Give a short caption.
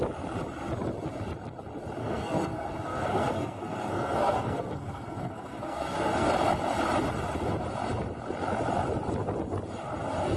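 Eurocopter AS350B2 helicopter's turbine engine running during start-up, its main rotor turning slowly, mixed with gusting wind on the microphone; the level swells and falls with the gusts.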